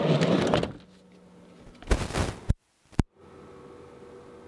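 A van door opening and shutting: a rising rushing scrape, a loud burst that cuts off abruptly, and a sharp click, followed by a steady hum inside the van.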